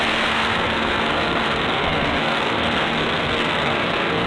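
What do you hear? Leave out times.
Model Wilga aircraft's motor and propeller running steadily, heard from a camera on board and half buried in loud wind rush.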